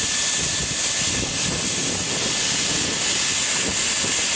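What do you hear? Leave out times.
Eurocopter EC135 twin-turbine helicopter running on the ground with its rotor turning: a steady high turbine whine over a noisy rotor and engine rumble.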